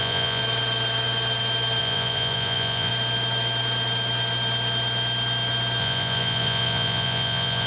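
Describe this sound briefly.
BMW R80 airhead's flat-twin engine running at a steady speed on a chassis dynamometer, its rear wheel driving the roller, with a steady high whine over the engine note.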